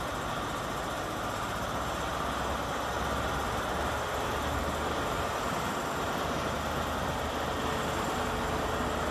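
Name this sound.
locomotive engine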